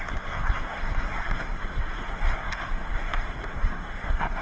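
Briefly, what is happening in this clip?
Water and wind noise around a small fishing boat, with a few sharp light clicks scattered through it as a spinning rod and reel work a topwater lure.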